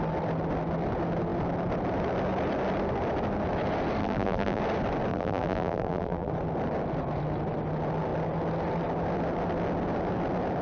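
Race car engine running loud at high revs on track, heard from the onboard camera, with a steady tone that shifts a little in pitch now and then.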